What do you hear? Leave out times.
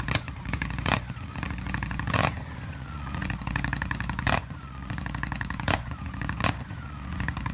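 Indian Scout's liquid-cooled V-twin running through Jekill & Hyde slip-on mufflers, idling with the throttle blipped about a dozen times. Each rev spikes sharply and falls quickly back to idle.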